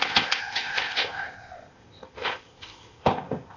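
Handling noise: a paper manual rustling and being put down, then three sharp clicks and knocks as a plastic-bodied angle grinder is picked up and handled.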